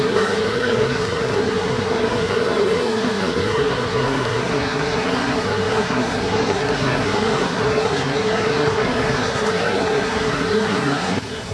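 Steady engine drone with a held whine from a multi-axle self-propelled heavy-load transporter carrying a building. It cuts off suddenly near the end.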